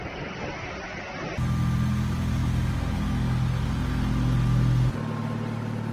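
Disinfectant spraying trucks running. An even rush of noise changes suddenly, about one and a half seconds in, to a louder steady engine hum, which switches about five seconds in to a different steady hum.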